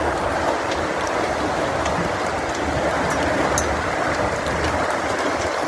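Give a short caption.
Steady rushing of a swollen, muddy river running high, mixed with falling rain and scattered faint ticks of drops.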